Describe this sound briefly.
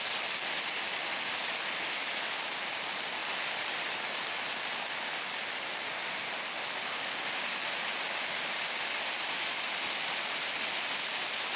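Steady rain falling on the fabric of a tent, heard from inside it as an even hiss of drops.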